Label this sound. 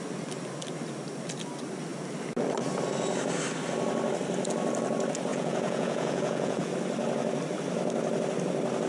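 engine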